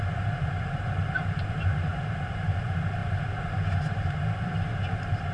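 Steady cockpit noise of an Airbus A321 in flight: a deep, even rumble of airflow and engines.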